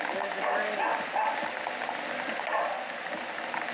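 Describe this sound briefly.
Indistinct voices of several people talking, in short rising-and-falling phrases, with a few sharp clicks.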